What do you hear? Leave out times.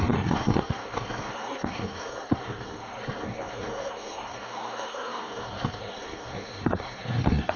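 Steady high-pitched insect chorus.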